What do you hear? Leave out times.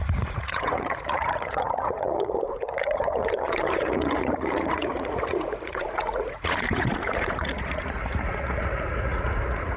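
Water rushing and gurgling over a GoPro's waterproof housing as a plana sub board is towed underwater behind a boat.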